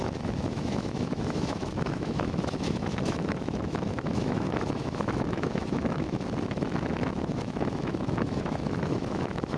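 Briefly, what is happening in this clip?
Wind rushing over the microphone held out of a moving passenger coach's open door, over the steady rumble of the train's wheels running on the track.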